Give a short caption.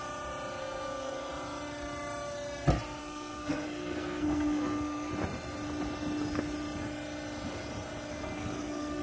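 Hydraulic power unit of a vertical used-clothes baler running with a steady hum.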